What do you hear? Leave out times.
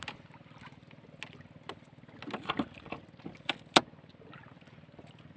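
Small fishing boat's engine running with a steady low drone, with several sharp knocks and clatters against the hull while a longline is being set.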